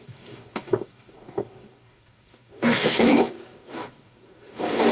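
Wooden plinth board being shifted and slid on the cabin floor: a few light knocks, then two scraping rubs, about two and a half and four and a half seconds in.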